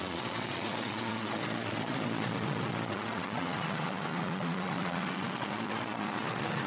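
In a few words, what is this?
street traffic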